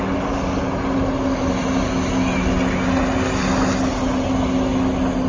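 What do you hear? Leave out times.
Jet ski engines running at speed, heard from the shore as a steady droning hum that shifts slightly in pitch.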